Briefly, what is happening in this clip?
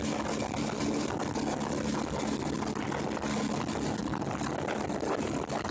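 Motorcycle engine running steadily at cruising speed, mixed with heavy, steady wind rush on the microphone.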